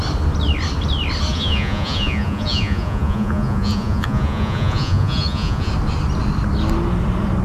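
A bird calling a quick series of about five falling notes in the first three seconds, with a few scattered chirps afterwards, over a steady low rumble.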